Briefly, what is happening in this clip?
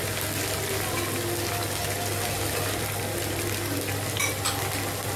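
Marinated hilsa fish pieces sizzling in hot oil in a nonstick frying pan.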